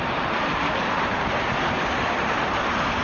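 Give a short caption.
Jet airliner engines, a loud steady rush of noise.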